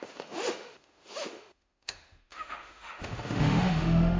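Two brief swishes and a click, then a Kawasaki Versys 650's parallel-twin engine starts about three seconds in and runs steadily.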